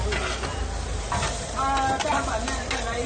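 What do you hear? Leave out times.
Egg-filled pancake frying on a hot griddle, sizzling steadily, while a metal spatula scrapes and taps sharply on the griddle several times.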